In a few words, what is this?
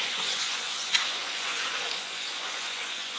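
french fries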